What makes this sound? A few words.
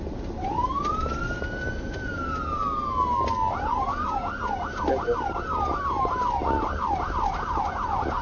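siren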